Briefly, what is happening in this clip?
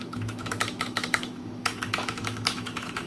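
Fast typing on a Ducky One TKL mechanical keyboard with Cherry MX Brown tactile switches.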